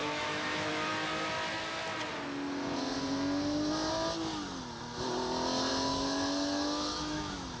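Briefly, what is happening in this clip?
Air-cooled engine with 3D-printed four-valve cylinder heads running at full load on an engine dyno through a simulated race lap. The revs rise and fall again and again like gear changes.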